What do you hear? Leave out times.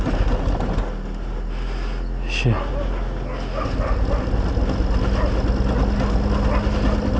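Steady engine drone under heavy wind rumble on a motorcycle being towed behind a car on a strap to bump-start it.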